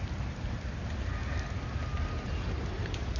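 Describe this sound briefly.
Steady rain falling on pavement, with scattered fine raindrop ticks over a low, even rumble.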